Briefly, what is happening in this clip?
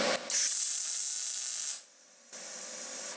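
MIG welding arc on steel, a steady hiss with a constant hum, welding in the nut-and-tube assembly.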